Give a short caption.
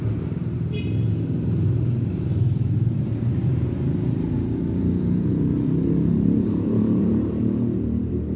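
A motor vehicle's engine running close by.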